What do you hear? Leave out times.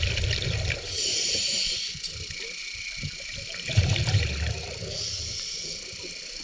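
Scuba diver breathing through a regulator underwater.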